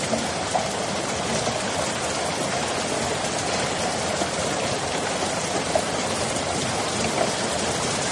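Steady rain falling, an even hiss with a few sharper drop ticks now and then.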